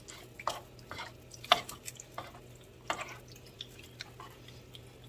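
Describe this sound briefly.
Thick spaghetti sauce with meat and grated vegetables being stirred in a pot with a wooden spirtle.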